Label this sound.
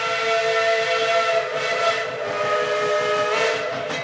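steam locomotive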